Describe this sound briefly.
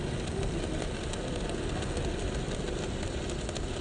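Stick (arc) welding: a 4 mm electrode burning a continuous bead on steel plate from a BTEC three-board inverter welder set to its highest amperage. The arc crackles steadily without a break.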